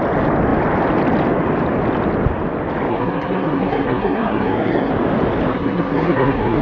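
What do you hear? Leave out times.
Sea surf washing in close around the feet, a steady loud rushing, with wind rumbling on the microphone.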